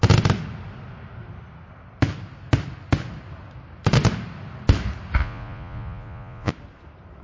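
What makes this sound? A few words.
fireworks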